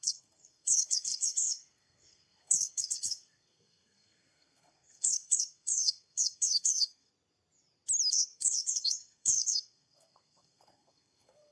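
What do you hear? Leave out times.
White-eye (pleci) singing.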